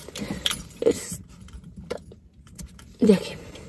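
Keys on a key ring jingling and clicking as they are handled, in a few light scattered clicks.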